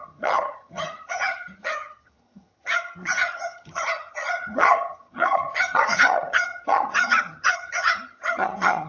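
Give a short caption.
Small dogs barking excitedly.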